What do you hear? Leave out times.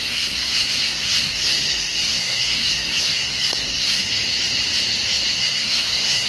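A steady chorus of night-singing insects, a high continuous pulsing trill.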